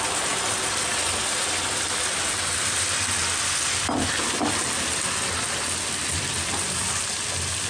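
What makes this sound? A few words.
frying chicken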